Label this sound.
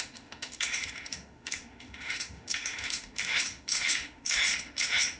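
hex driver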